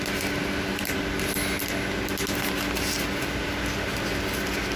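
Small clicks and light crinkles of plastic packaging being picked open with fingernails. There are a dozen or so short sharp ticks in the first three seconds, fewer after that, over a faint steady hum.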